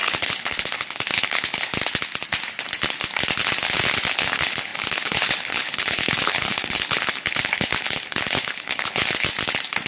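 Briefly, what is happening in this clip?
Black Cat "Firecracker Barrage" ground firework spraying sparks with a rapid, continuous crackle of small firecracker pops.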